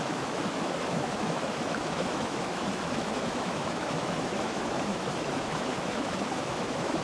strong river gurgling
Stream running noisily over stones, gurgling in pools. Recorded on Zoom H2 in the south of sweden.
gurgling, waterfall, babbling, flowing, brook, creek, stream, river, running, water, rivulet